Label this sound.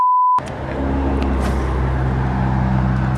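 censor bleep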